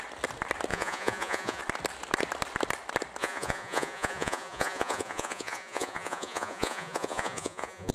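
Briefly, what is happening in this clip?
Audience applauding.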